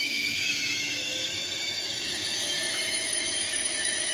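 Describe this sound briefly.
Intercity passenger coaches rolling past with a low rumble.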